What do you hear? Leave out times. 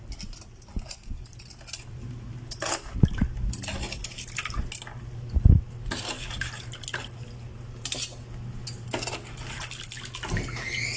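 Water sloshing and dripping in a plastic basin as live crabs are washed, with irregular sharp clicks and clatters from hard shells and tools knocking in the basin.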